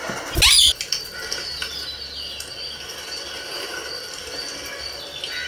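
A rose-ringed parakeet makes one brief, loud, harsh burst of sound a little over half a second in, followed by faint, thin high tones.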